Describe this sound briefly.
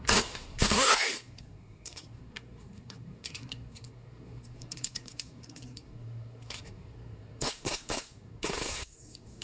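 Pneumatic impact wrench hammering on the top nut of a car's front shock absorber strut, whose coil spring is held in a spring compressor.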